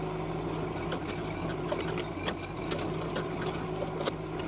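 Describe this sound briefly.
Mini excavator engine running steadily while the machine works. Scattered irregular knocks and clatter come as the bucket moves through boards and corrugated metal debris.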